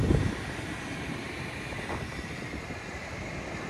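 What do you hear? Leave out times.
Steady whine and hum of a parked Boeing 737-800 airliner. Wind buffets the microphone in several low gusts.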